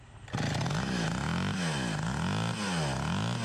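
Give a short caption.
Vintage Stihl 031 two-stroke chainsaw running on only the front of its two stacked carburetors, with the rear carb shut down. It idles briefly.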